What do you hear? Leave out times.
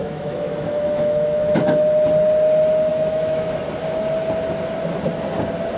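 Toei 5300 series subway train under way, heard from inside the car: its traction motors hum with a steady tone that slowly rises in pitch as the train gathers speed, over the rumble of the wheels. Four sharp clacks come from the wheels passing rail joints.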